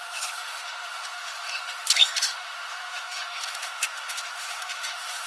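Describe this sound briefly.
Drawknife shaving wood held in a bench vise: irregular scraping strokes and small clicks.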